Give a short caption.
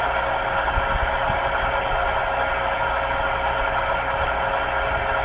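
Metal lathe running as its cutting tool turns an aluminium part: a steady machine hum with one constant mid-pitched tone.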